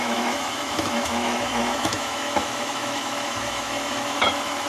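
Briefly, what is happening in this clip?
KitchenAid Classic stand mixer running steadily at low speed, its flat beater turning through cookie batter while flour is added. A few sharp clicks are heard.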